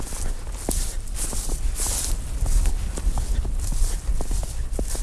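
Footsteps crunching and swishing through tall dry grass and a thin layer of snow at a steady walking pace, over a constant low rumble.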